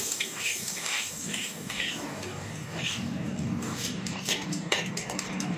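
Metal spatula scraping and clinking against a steel wok while fried rice is stirred. The short clicks come thicker in the second half.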